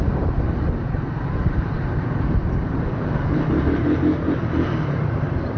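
Motorcycle engine running steadily at low speed while riding, loud and close to the helmet-mounted microphone.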